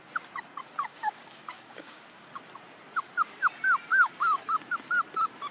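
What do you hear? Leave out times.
Month-old puppy whimpering: quick runs of short, high, falling whines and yips.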